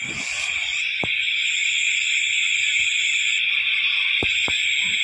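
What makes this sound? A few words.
crickets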